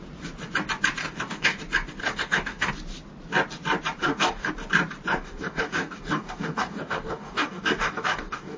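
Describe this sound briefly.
Wooden scratch stylus scraping the black coating off a scratch-art card in quick, short, repeated strokes.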